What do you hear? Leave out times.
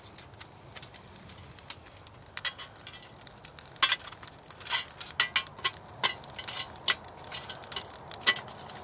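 Sharp, irregular metallic clicks and clinks from a folding metal wood-burning camp stove as its panels are fitted onto the base tray and handled.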